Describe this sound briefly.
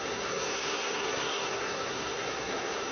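Belt grinder running with an 80-grit ceramic belt.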